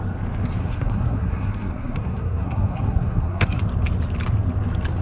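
Boat motor idling as a steady low rumble, with a few light clicks from the hook and fish being handled.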